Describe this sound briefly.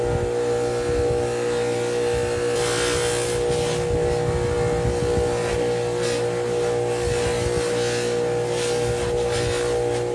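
Bench polishing motor running with a steady hum, its buffing wheel spinning on a tapered spindle, while a steel wrench is pressed against the wheel in several passes that give a hissing rub.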